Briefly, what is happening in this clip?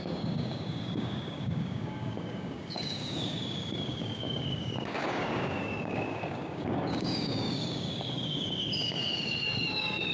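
Fireworks going off across a city: a continuous crackle of distant firecrackers with scattered bangs.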